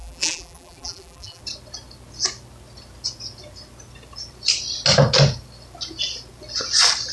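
Hands handling and turning a piece of sewn fabric close to the microphone: scattered soft clicks and rustles, with a louder cluster about four and a half seconds in.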